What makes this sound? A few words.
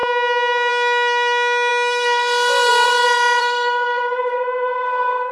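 ensemble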